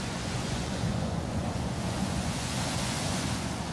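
Ocean surf washing on the shore, a wash of hiss swelling about three seconds in, with wind rumbling on the microphone.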